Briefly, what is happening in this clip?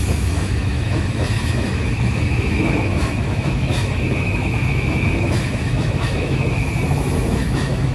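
E235 series 1000 electric commuter train departing and running past along the platform.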